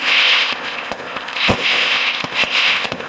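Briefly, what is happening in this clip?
Fireworks display in full barrage: many sharp bangs in quick, continuous succession over a steady crackling hiss.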